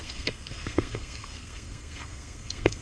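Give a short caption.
Shallow sea water sloshing and lapping around a wading angler under a steady low rumble, with many scattered light clicks and ticks as a spinning reel is cranked against a hooked fish.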